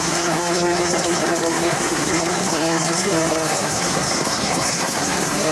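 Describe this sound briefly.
Geared headstock of a Broadbent Schofield lathe running with its cover off, the clutch partly engaged: a steady gear whine over a hiss of oil from the feed tubes splashing on the turning gears and shafts. The whine sags slightly.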